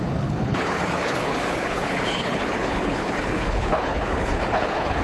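Steady rush of wind and sea around a large passenger ferry, with wind buffeting the microphone; the noise fills out in the higher range about a second in.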